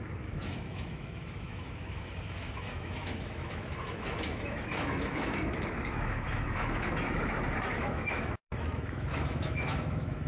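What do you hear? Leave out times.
Street traffic: a steady low engine rumble.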